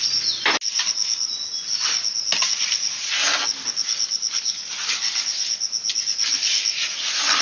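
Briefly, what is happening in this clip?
Insects chirring as a steady, high-pitched trill, with scattered short knocks or taps over it.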